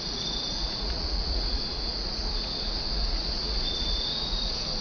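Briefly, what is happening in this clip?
Steady chorus of crickets.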